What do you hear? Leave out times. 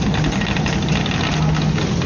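Metal shopping cart rolling over a tiled store floor, its wheels and wire basket rattling in a steady fast clatter over a steady low hum.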